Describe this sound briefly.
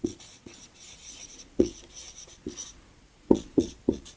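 Marker pen writing on a whiteboard: quick runs of short strokes and taps as a line of text is written out.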